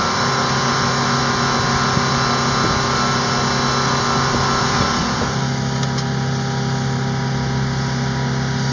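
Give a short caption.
HH-60 Pave Hawk helicopter running on the ground: a steady turbine whine and hum made of several fixed tones.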